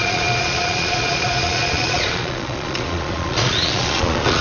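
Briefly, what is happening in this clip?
Electric motor whine with several steady high tones over a low hum.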